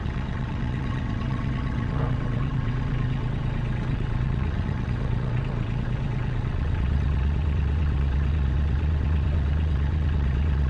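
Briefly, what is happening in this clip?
Kubota LX2610 compact tractor's three-cylinder diesel engine running steadily.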